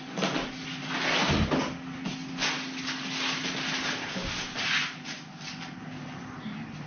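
Cardboard box and packaging being handled: irregular scraping and rustling with a few knocks, over a faint steady hum.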